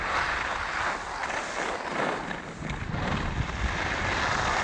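Skis scraping and carving on snow through a series of turns, the hiss swelling and fading about every second, with wind buffeting the GoPro's microphone.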